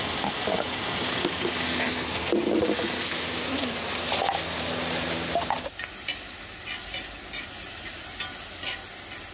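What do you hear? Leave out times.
Duruchigi, spicy stir-fried pork, sizzling loudly in a hot pan as it is stirred, with scattered clicks of the utensil on the pan.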